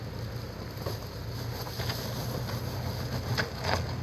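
Toyota 4Runner TRD Off-Road's 4.0-litre V6 running with a steady low hum in four-wheel-drive low as the SUV crawls up a slope of loose gravel, with a few short crunches from the tyres on the stones.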